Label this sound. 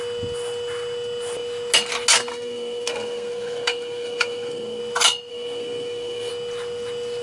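wire bending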